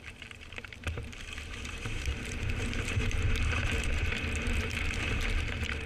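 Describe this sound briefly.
Mountain bike riding down a leaf-covered dirt trail.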